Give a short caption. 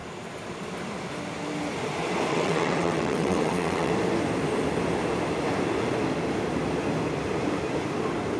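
Diesel railcar train approaching and passing close by.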